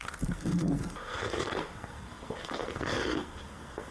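A thick blended fruit shake poured from a blender jar into a mug, then drunk in a series of short gulps, about five in all.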